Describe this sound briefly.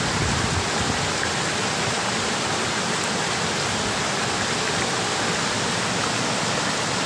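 Water of a small concrete canal spilling over a low weir, a steady rushing.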